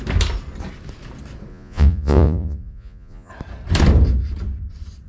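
A plywood door knocking shut into its wooden door frame with three heavy thuds, about two seconds apart, as it is test-fitted.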